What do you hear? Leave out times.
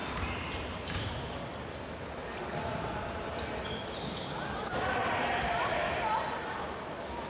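Basketball bouncing on a hardwood gym floor, with short high squeaks of sneakers and players calling out, all echoing in a large hall.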